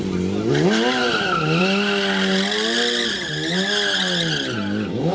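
BMW sport motorcycle's engine revved in repeated rising and falling blips while the rear tire squeals on the asphalt, from about a second in until near the end, as the bike is spun and slid during stunt riding.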